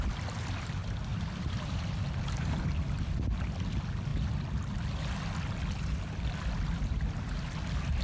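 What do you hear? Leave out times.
Wind buffeting the microphone in uneven gusts, over small waves lapping at a lake shore.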